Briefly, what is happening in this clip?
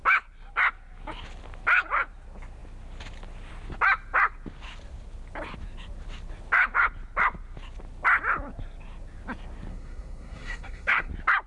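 A small dog barking over and over in short, sharp barks, often two or three in quick succession with brief pauses between.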